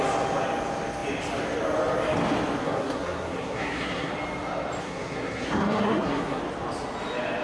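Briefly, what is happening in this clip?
Elevator-lobby room tone with a steady hum and faint distant voices.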